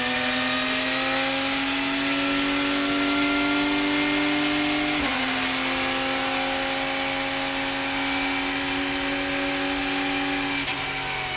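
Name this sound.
race car engine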